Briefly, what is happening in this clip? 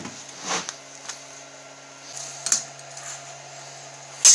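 Red-hot metal quenched in a bucket of water.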